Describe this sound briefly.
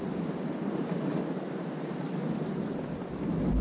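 Sea surf breaking and washing around a rock jetty, a dense rushing noise.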